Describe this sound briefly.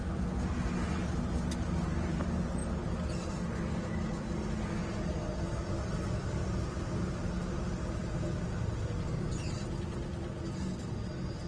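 Inside the cab of a 1979 Chevrolet C10 pickup under way: its original 250 cubic-inch inline-six engine running steadily, with road and tyre noise.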